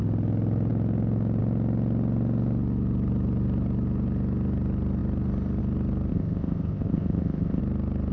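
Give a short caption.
Triumph Scrambler 1200 XC's parallel-twin engine running under way in city traffic.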